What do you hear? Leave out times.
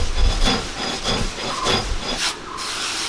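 Repeated rough rubbing and scraping strokes of hand food preparation, uneven in rhythm.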